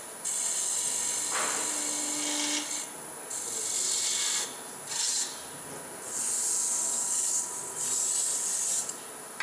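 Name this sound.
wood lathe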